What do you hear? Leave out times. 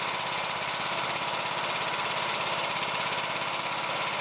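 Sawmill running: its engine and saw going steadily.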